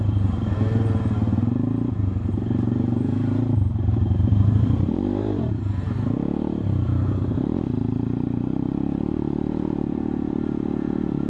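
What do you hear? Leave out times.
MRF 140 RC pit bike's 140 cc single-cylinder four-stroke engine running under way on a dirt trail, its pitch rising and falling again and again as the throttle is opened and closed.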